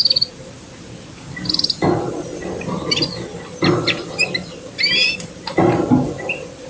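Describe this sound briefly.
Caged red-fronted serins singing: quick bursts of high chirps and short twittering trills, one after another.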